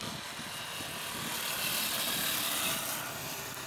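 A road vehicle passing on the road, a steady rush of tyre and engine noise that swells to its loudest about two seconds in and then eases off.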